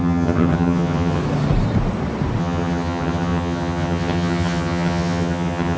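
Steady city road-traffic noise, an even rush of passing vehicles.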